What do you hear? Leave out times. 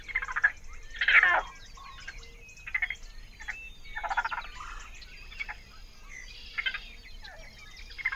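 Squirrel calling.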